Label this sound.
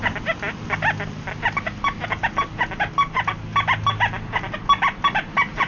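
metal detector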